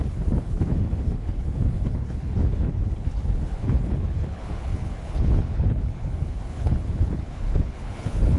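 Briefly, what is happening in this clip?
Wind buffeting the camera microphone: an uneven low rumble that rises and falls over shallow water.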